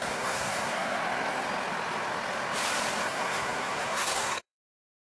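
Street noise at a bus stop with a bus idling at the kerb. A hiss rises about two and a half seconds in, and a short, loud air-brake hiss follows near the end. The sound then cuts off abruptly.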